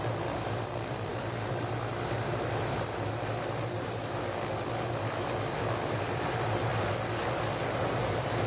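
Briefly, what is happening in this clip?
Small turbine helicopter (Hughes 500 type) running close by.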